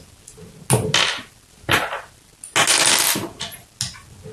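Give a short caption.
Plastic K'nex pieces clicking and clattering as hands handle them and fit them together.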